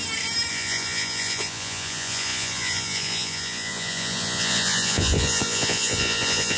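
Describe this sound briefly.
Stick arc welding on a steel truck drive-shaft yoke: the welding arc crackles and hisses in long runs, with brief breaks.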